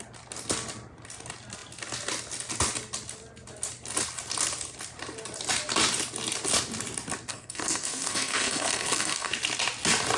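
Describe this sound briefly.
Plastic wrapping crinkled and torn by hand in long crackly stretches.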